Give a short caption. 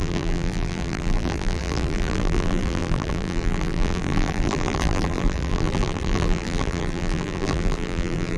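Car engine running and tyres rolling on a rough road, heard from inside the cabin.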